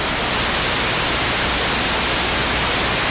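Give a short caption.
Loud, steady static hiss on the audio track of an analog FPV video receiver recorded on EV800D goggles, with a faint low hum underneath.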